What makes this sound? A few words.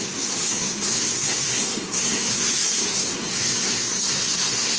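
bubble wrap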